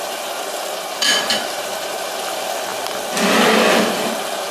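Vegetables and masala with a little water simmering and sizzling in an open aluminium pressure cooker on a gas flame, a steady hiss. There is a sharp clink about a second in, and the hiss swells louder for a moment about three and a half seconds in.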